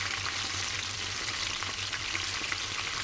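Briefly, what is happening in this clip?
Small Japanese surf smelt (chika) deep-frying in hot oil without batter: a dense, steady crackle and sizzle.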